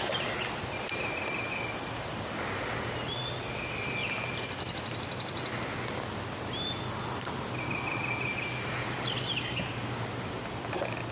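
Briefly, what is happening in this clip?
Outdoor waterside ambience: a steady high-pitched insect drone with scattered bird chirps and calls.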